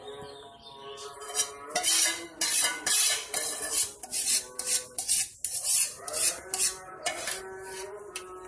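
A spatula scraping the inside of a metal pot, emptying melted chocolate and margarine into a bowl of batter. It makes a rasping stroke about two to three times a second, starting about one and a half seconds in and stopping near the end.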